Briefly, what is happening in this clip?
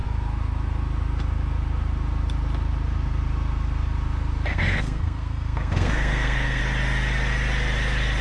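Böhmer-AG WX3800K portable petrol generator running with a steady hum.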